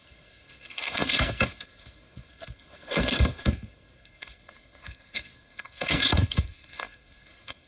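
Sticks and dry leaf litter being handled: three short bursts of rustling and crackling, about a second in, at three seconds and at six seconds, with a few faint clicks between.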